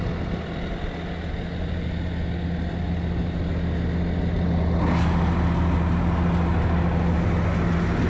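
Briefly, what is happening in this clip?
Cummins ISL straight-six diesel of a 2010 Peterbilt 335 rear-loader garbage truck idling steadily: a deep even hum under a rushing noise that dips briefly a few times.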